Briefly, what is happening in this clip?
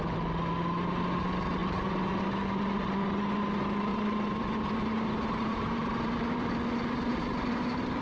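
Mini ROK kart's 60cc two-stroke engine at racing speed, heard onboard.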